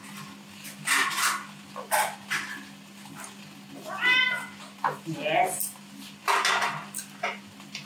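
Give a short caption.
Fork and knife clinking and scraping on a ceramic plate while metal trays and plates are set down on a stone countertop.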